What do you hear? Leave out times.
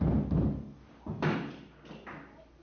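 A pneumatic nail gun fired repeatedly, fixing reclaimed barn boards to the wall: a dozen or so sharp knocks at irregular spacing.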